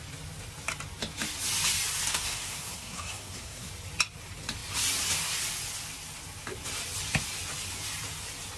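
Sauce sizzling in a hot wok over a gas wok burner that runs with a steady low rumble. The hiss swells twice, about one and five seconds in, as the wok flares, and a ladle clanks sharply against the wok a few times.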